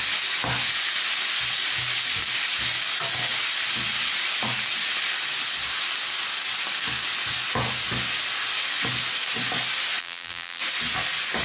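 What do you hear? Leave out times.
Ground beef, diced onion and green chilli sizzling steadily in vegetable oil in a nonstick frying pan. A wooden spoon stirs the mixture, scraping and knocking against the pan many times.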